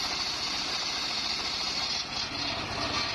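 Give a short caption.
Homemade engine-driven circular sawmill running steadily, its large blade ripping teak logs lengthwise now and then, with the cutting noise rising and easing as the wood is fed through.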